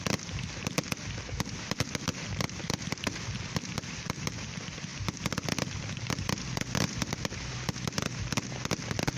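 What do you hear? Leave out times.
Fireworks from ground spark fountains and small aerial bursts going off together: a dense, unbroken crackle of rapid sharp pops over a steady hiss.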